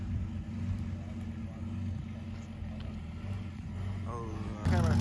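A car engine runs steadily at a low idle. About four and a half seconds in it gets suddenly much louder as a Dodge Viper's V10 pulls away on the street.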